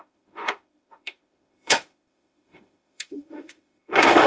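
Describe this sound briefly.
Small magnetic balls snapping together with sharp clicks, some single and some in quick runs, broken by a few longer rattling clatters as strings of balls knock together.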